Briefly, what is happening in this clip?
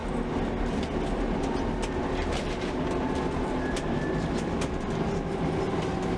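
Scania N250UD double-decker bus heard from inside the lower deck: a steady engine and running rumble, with scattered light clicks and rattles.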